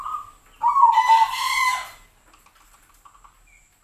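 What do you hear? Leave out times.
Zebra dove (perkutut) cooing.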